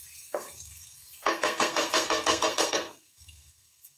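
A spatula rapidly tapping and scraping against a frying pan of prawns being stir-fried: about a dozen quick strikes in a second and a half, each with a short metallic ring.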